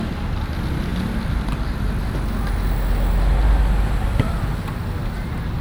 In the Plaza, Children were playing ball, Traffic Sound
Banqiao District, New Taipei City, Taiwan, July 2015